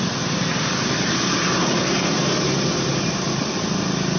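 Steady outdoor background noise: an even low rumble with hiss and no distinct events.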